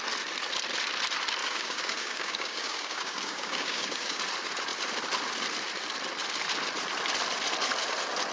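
Bicycle tyres rolling over rocks and loose gravel, a steady dense crackle much like rain.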